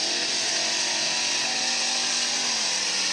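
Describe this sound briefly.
Mud-racing trucks' engines at full throttle, run hard down a mud track with a loud hissing roar over them.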